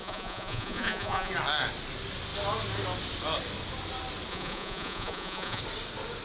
文華市場, Tainan City - Walking in the market
Walking in the market, Traffic sound